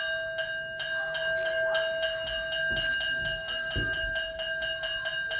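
A metal bell struck rapidly and evenly, about five strokes a second, its ringing tones held under the strokes. Two low thuds come around three and four seconds in.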